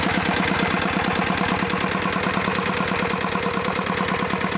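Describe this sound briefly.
Single-cylinder 'dompeng' diesel engine running steadily.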